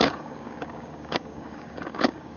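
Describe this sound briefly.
Footsteps crunching on a gravel path.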